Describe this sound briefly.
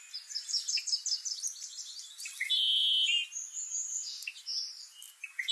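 Several songbirds singing and calling.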